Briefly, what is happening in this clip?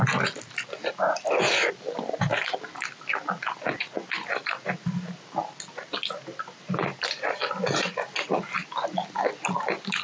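Close-miked eating sounds: a person chewing rice and fish curry with many quick wet clicks and smacks of the mouth, eased off for a moment.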